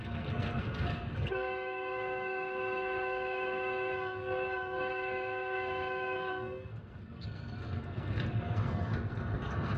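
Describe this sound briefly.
Diesel-electric locomotive, a GE U40, running at speed with a steady rumble from the engine and wheels.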